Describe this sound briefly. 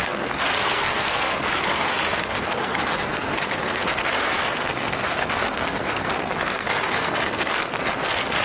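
Loud, steady rush of wind over a GoPro camera riding on a Hobbyking Bixler RC model plane in flight, with no pitch changes or breaks.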